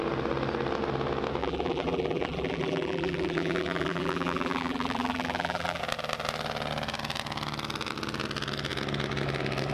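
Vintage open-wheel race car (yellow No. 32 Riley Special) with its engine running, passing close by about five and a half seconds in; the note sweeps as it goes by.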